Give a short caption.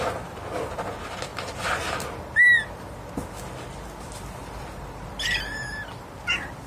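Very young kitten mewing repeatedly, about ten high, thin cries, some short and some drawn out.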